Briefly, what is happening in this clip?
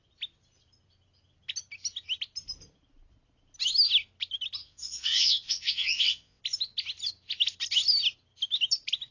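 European goldfinch of the parva subspecies singing: rapid twittering phrases of high, quickly changing notes in bursts.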